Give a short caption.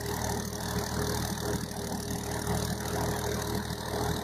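Fiat 480 tractor's three-cylinder diesel engine running steadily under load as it pulls a plough through the soil.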